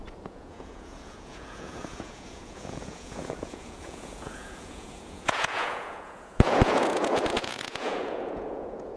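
Old fireworks dating from 1998 going off: a low hiss and crackle at first, then a sharp bang about five and a half seconds in followed by a rushing hiss, and a second bang about a second later that sets off loud, dense crackling fading away over about three seconds.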